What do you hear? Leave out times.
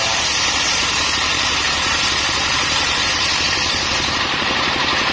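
Single-cylinder stationary diesel engine running steadily, driving a circular saw that rips a mahogany plank lengthwise, with a dense buzz of blade and wood throughout.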